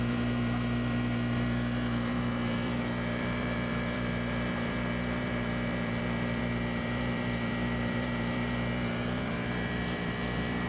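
Steady electrical hum of running aquarium equipment, unchanging throughout, with a few faint thin whines above it.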